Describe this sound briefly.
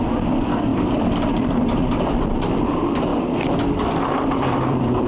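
Historic tram running along street track: a steady rumble of wheels on rails under motor and gear hum that shifts up and down in pitch.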